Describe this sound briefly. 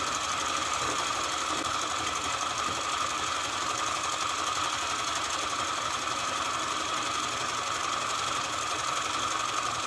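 Robert Fulton Line toy vertical oscillating steam engine, fired by a can of Sterno, running steadily with a faint light mechanical clatter.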